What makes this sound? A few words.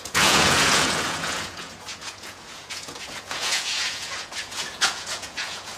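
fight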